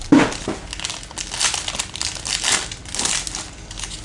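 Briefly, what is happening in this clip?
Crinkling and tearing of packaging as sealed trading-card boxes and packs are opened by hand.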